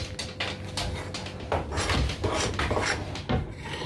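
Metal spoon stirring a thick flour, Nutella and milk cookie dough in a ceramic bowl, scraping and rubbing against the bowl in irregular strokes, a few a second.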